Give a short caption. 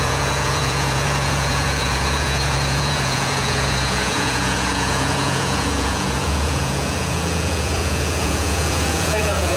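JR Central HC85 hybrid diesel train's engine running steadily at the platform.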